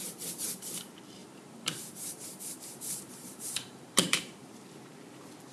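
Hand brayer rolled back and forth through black printing ink in quick strokes, giving a sticky, crackling hiss. About four seconds in come two sharp knocks close together as a tool or the foam plate is set down on the table.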